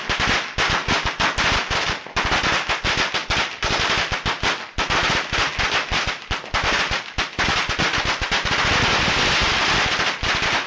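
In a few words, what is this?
firecrackers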